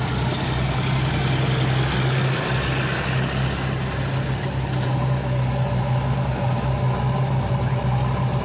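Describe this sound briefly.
Diesel engines of a John Deere tractor and JCB 3DX backhoe loaders running steadily, a constant low hum.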